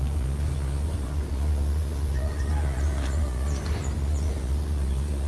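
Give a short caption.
Steady low rumble throughout.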